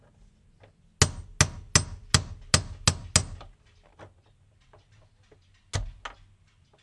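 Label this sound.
hammer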